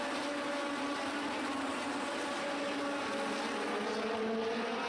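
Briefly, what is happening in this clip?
A pack of Legends race cars at full race speed, their Yamaha four-cylinder motorcycle engines running hard.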